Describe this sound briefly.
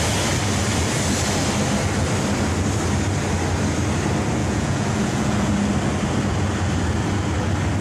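Maunsell S15 4-6-0 steam locomotive No. 828 running, a steady rumble with hiss.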